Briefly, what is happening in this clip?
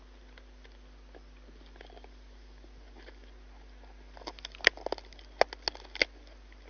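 Spotted hyena crunching buffalo bones close up: irregular sharp cracks and crunches in clusters.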